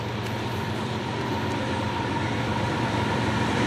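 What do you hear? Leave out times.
A diesel-hauled freight train passes.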